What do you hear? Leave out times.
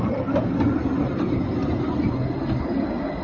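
A 7¼ inch gauge battery-electric miniature locomotive running along the track: a steady rumble of its steel wheels on the rails, with a few clicks.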